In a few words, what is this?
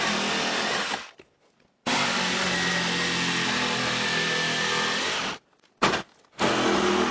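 power saw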